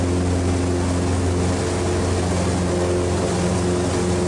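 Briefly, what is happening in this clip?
Maule MX-7's engine and propeller running hard through the takeoff roll and climb, heard from inside the cabin as a loud, steady drone.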